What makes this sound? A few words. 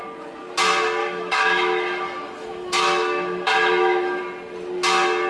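church bell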